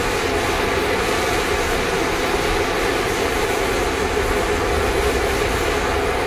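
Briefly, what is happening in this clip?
Hand-held MAP-gas torch burning steadily with a continuous rushing noise, its flame held on a brass fitting in a metal dish to bring it to red heat.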